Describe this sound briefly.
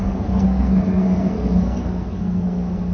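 Street traffic.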